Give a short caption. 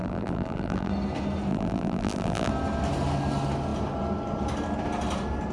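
Inside a city transit bus under way: a steady drone from the drivetrain, with road noise and a few short rattles or knocks from the body.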